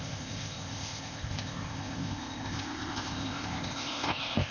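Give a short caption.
A diesel tractor engine runs steadily under load, driving a straw reaper that is chopping wheat straw, with a steady mechanical hum.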